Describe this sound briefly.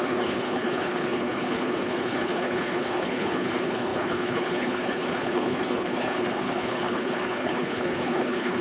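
1978 GE Dual Wave microwave oven running: a steady low hum over an even rushing noise, unchanging throughout.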